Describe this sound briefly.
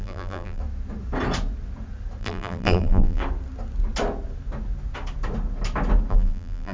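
Bonnet catches on a Shelby GT350 race car being undone and the bonnet lifted.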